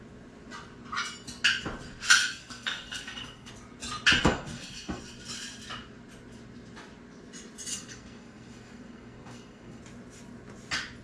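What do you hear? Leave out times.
Kitchen clatter of dishes and utensils knocking and clinking as dog food is prepared.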